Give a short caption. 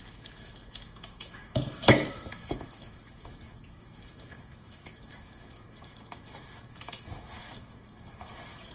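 Hand mixing shaggy flour-and-water dough in a stainless steel bowl.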